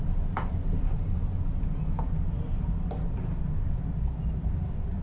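A spoon stirring chicken in masala in a frying pan, with a few light clicks of the spoon against the pan over a steady low hum.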